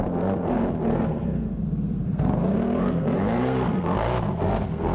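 Can-Am Renegade ATV's V-twin engine, fitted with a new aftermarket exhaust, revving up and down as it churns through mud and shallow water. The pitch swells and falls several times, with the biggest rise and fall about two and a half to three and a half seconds in. The rider takes it for a wet CVT belt.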